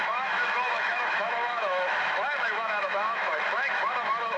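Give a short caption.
Play-by-play broadcast voices talking continuously over steady background noise, on an old recording that sounds thin and lacks the high end, with a faint steady high tone beneath.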